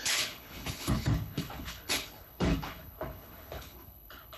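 A few dull knocks and thumps, the loudest about two and a half seconds in, then small light clicks near the end.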